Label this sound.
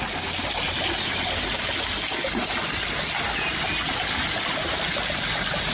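pond water feature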